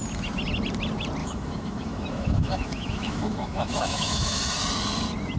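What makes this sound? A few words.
goose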